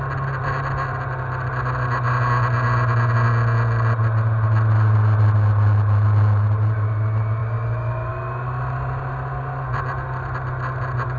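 Motorcycle engine running under way, heard from a camera mounted on the bike, with wind noise over the microphone. The engine note rises and eases off through the bends, loudest about four to six seconds in.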